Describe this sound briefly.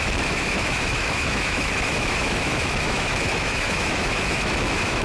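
Loud, steady wind and road noise of a vehicle driving at highway speed, with a constant high whine running through it.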